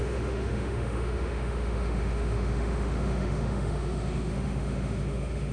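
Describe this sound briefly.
Tractor engines running steadily under load, driving silage baggers as chopped triticale is unloaded into them.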